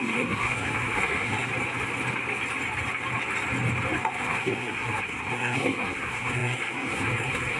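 Engine-driven mobile corn sheller running steadily while shelling corn: a loud, constant mechanical din from the engine and threshing drum, with kernels pouring out of its chutes.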